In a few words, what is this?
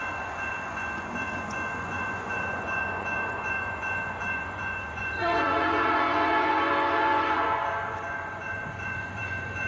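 train horn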